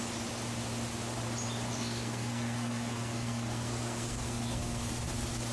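Steady mechanical hum: a low even drone with a fainter tone above it over a constant hiss. A few faint high chirps come about two seconds in, and some low rumbling bumps come four to five seconds in.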